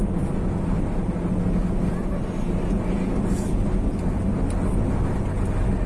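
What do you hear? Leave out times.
Steady engine and road noise inside a moving vehicle's cabin at highway speed, with a low engine hum.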